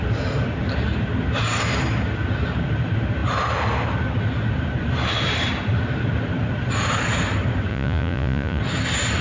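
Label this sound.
breathing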